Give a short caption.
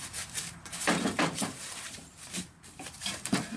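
Foam packing wrap rustling and crinkling as it is unfolded by hand, with a few light knocks of hard parts shifting.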